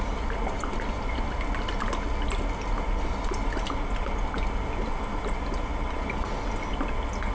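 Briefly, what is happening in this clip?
Balsamic vinegar trickling in a thin stream from a bottle into a plastic measuring cup, with small drips and ticks.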